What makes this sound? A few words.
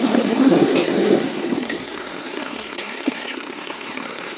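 washing machine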